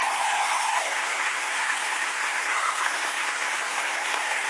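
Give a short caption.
Large congregation applauding, with a few voices calling out over the clapping.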